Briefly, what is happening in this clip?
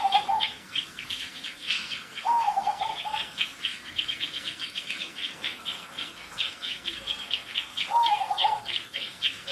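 Birds calling.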